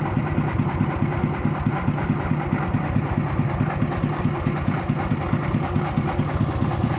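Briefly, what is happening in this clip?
Dongfeng S195N single-cylinder diesel engine running steadily with an even chugging beat, driving a 20 kW three-phase generator.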